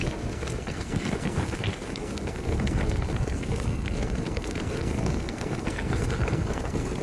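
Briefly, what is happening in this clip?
Mountain bike riding downhill over stones and dirt: steady tyre rolling noise with frequent clicks and rattles from the bike, and wind buffeting the microphone.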